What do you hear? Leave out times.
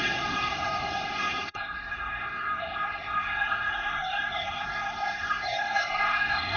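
Italian fire engines' two-tone sirens sounding as the trucks pass, the note switching back and forth between a high and a low pitch, with a truck engine running underneath. The sound breaks off abruptly a few times between passes.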